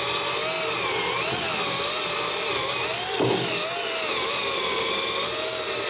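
Cordless drill spinning a flap-style sanding mop against carved Osage orange wood to knock off the fuzz. The motor whine wavers in pitch as the mop is pressed into the carving, dips sharply once about three seconds in, and cuts off abruptly near the end.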